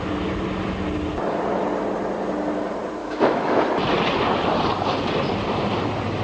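A large mining haul truck's diesel engine running under load, with a sharp crack about three and a half seconds in, after which the sound grows louder and rougher as the truck runs over a four-wheel drive.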